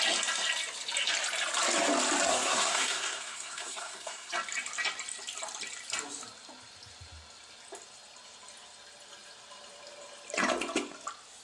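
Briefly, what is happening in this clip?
Toilet flushing.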